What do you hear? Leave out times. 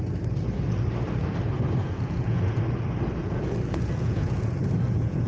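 Electric commuter train running at speed, heard from inside the carriage: a steady low rumble of wheels on rail.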